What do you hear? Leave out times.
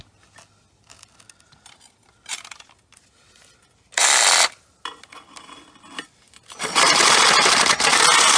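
Reciprocating saw cutting an old steel pipe to length: a brief blip of the motor.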